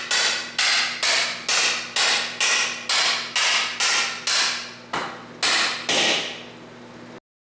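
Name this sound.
hammer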